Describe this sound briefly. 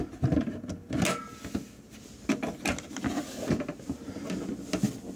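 Handling noise close to a phone's microphone: irregular knocks and clicks with fabric rustling between them.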